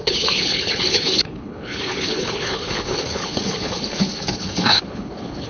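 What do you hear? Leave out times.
Fizzy liquid poured from two green glass bottles into a stainless steel mixing bowl, pouring and fizzing as it foams up. It comes in two pours.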